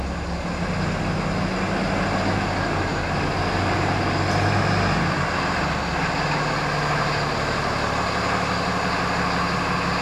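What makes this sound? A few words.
truck engine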